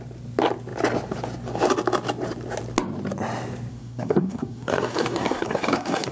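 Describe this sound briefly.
Scissors snipping plastic tie straps on a cardboard insert, with sharp snaps as the ties give way, amid scraping and rustling of the cardboard being handled.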